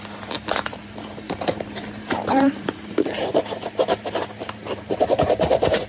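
A knife blade slitting packing tape along the seams of a cardboard shipping box: a run of short scrapes and clicks as the tape is cut.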